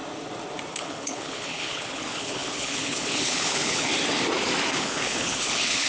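Skis hissing and scraping over groomed snow, growing louder from about halfway through. Two short clicks just over half a second in.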